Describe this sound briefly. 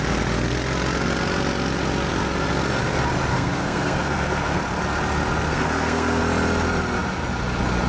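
500cc off-road buggy's single-cylinder engine running under way, its pitch rising and falling as the speed changes, over a steady rush of wind and road noise.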